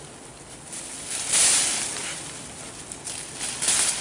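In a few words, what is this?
rustling vines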